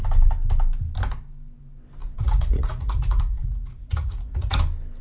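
Typing on a computer keyboard: runs of key clicks, a short pause about a second in, then more typing, over a faint steady low hum.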